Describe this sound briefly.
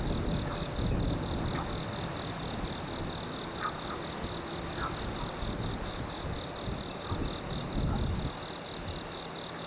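Night insects chirping in a steady, fast-pulsing high trill that swells regularly, over a faint steady low hum.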